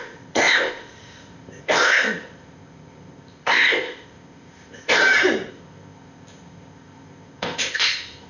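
A woman coughing in a drawn-out fit: about seven separate hard coughs, irregularly spaced a second or more apart, with two close together near the end.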